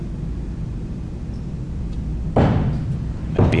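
Two throwing axes striking wooden board targets about a second apart, each a sharp thud with a short ring-off.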